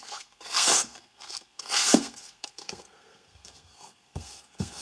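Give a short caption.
Böker Plus Uolcos folding knife slicing strips off a sheet of paper in a sharpness test of its edge.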